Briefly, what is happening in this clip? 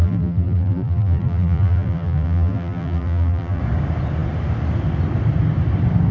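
Wind buffeting the microphone.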